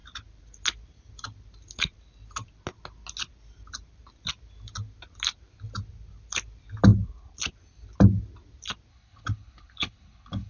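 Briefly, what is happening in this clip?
Soft, irregular clicks and taps as clay pieces are pried out of a cube mold tray one at a time and set down, with fingernails ticking against the mold. Two duller knocks come late on.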